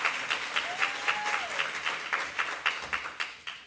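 Audience applauding, many hands clapping, dying away near the end.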